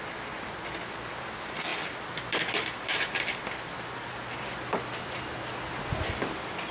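Small plastic clicks and ticks from a wiring-harness connector and a metal pick tool, with wires rustling, as a terminal is depinned from the connector. A cluster of sharp clicks comes about two and a half seconds in, one more near five seconds, and softer handling noises near the end.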